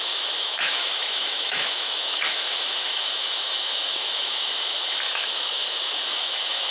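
Three sharp knocks in quick succession, about a second apart, and a fainter one a few seconds later, over a steady high-pitched chirring of forest insects.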